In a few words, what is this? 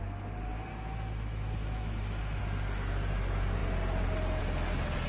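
vehicle engine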